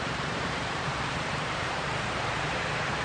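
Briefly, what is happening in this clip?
Steady, even hiss of outdoor ambient noise with no distinct events, like rushing wind or water.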